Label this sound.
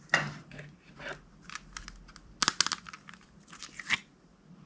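slime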